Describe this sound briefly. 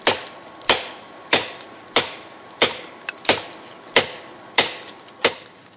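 Hammer blows on red-hot steel held in tongs on a small anvil, forging a knife blade.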